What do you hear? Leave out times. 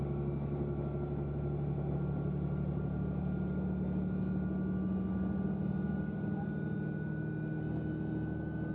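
Diesel railcar running, heard from inside the passenger cabin with a steady engine drone.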